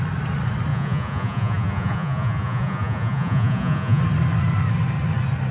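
Stadium ambience just after a goal: a steady low rumble with faint distant shouts and scattered clapping.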